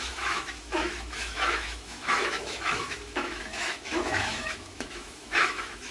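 Spatula stirring and scraping a thick masala paste frying in a pan, about two strokes a second, with sizzling.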